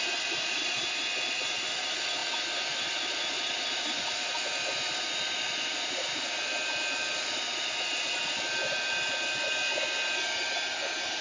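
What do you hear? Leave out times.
Handheld craft heat tool blowing a steady stream of hot air, drying wet Color Burst ink on paper.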